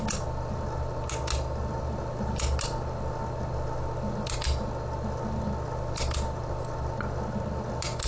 Sound effects > Objects / House appliances
OBJWrite-Blue Snowball Microphone Retractable Pen, Top, Clicking Nicholas Judy TDC
A retractable pen top clicking.
retractable-pen, Blue-Snowball, Blue-brand, click, top